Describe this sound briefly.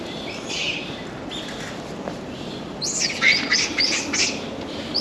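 High, shrill animal calls. A few faint ones come early.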